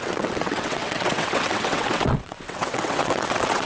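Rain falling, with many heavy drops pattering close by. One dull thump comes a little over two seconds in, followed by a brief lull.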